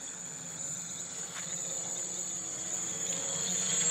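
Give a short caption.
AeroQuad Arduino quadcopter in flight.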